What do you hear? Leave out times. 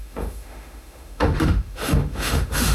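Light knocks, clicks and rubbing of hands working the black plastic top and bleed of a magnetic central-heating system filter.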